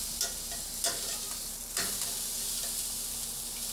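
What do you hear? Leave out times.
Beef steak sizzling on a hot cooking surface, a steady hiss that swells and eases, with a few sharp clicks and knocks of handling in between.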